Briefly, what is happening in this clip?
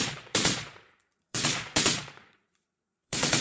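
Automatic rifle fire at close range: a long run of rapid shots.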